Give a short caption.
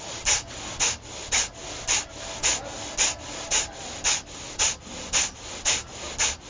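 Kapalbhati pranayama.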